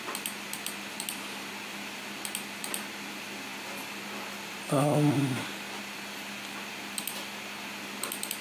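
Computer mouse and keyboard clicks, scattered and quiet, with a quick run of several clicks near the end. About halfway through comes a short hummed vocal sound over a faint steady electrical hum.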